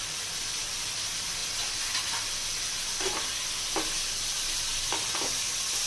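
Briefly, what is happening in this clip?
Food sizzling steadily in a hot frying pan while being stirred.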